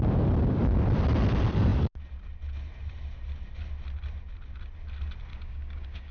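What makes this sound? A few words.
wind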